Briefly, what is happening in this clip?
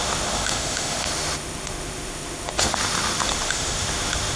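Handling noise from a handheld camera: a steady hiss of the recording, broken by scattered sharp clicks and short rustles as the camera is held and moved.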